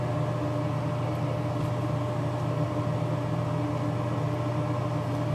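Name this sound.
cat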